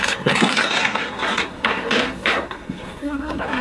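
Several metal tuning forks being set down on a tabletop: a run of quick, overlapping clinks and clatters that thins out about two and a half seconds in.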